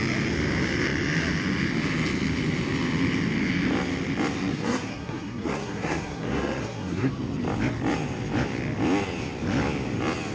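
A row of off-road dirt bikes started at a dead-engine race start, many engines running at once and revving up and down.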